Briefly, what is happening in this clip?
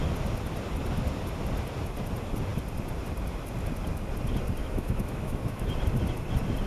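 Wind rushing and buffeting over the microphone of a moving motorcycle, with road and engine noise blended underneath. It is steady, with no distinct engine note standing out.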